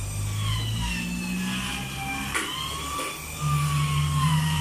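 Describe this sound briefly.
Handheld electric scrubbing tool worked over fabric sofa cushions, its motor giving a high whine that wavers up and down in pitch.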